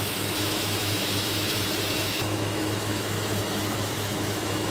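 Steady hiss over a constant low hum from a pan of tomato-and-corn masala cooking on a gas stove; the hiss drops off about halfway through.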